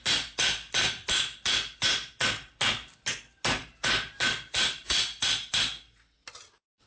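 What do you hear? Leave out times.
Hammer beating the edge of a sheet of tin-can metal over a steel bar, folding it up into a tray rim.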